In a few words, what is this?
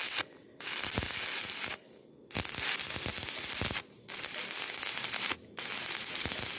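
welding arc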